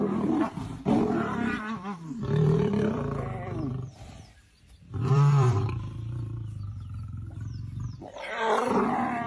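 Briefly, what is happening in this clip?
Lion roaring and growling.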